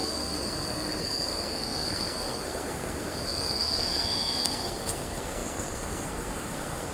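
An insect trilling in the trackside vegetation: one long, thin, high-pitched trill that stops about two seconds in, then a shorter bout a second later. Under it is a faint steady outdoor hiss, with two faint clicks near the middle.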